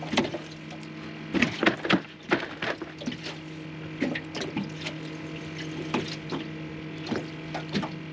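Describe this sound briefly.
Choppy lake water slapping irregularly against an aluminum jon boat's hull, with a steady low hum underneath.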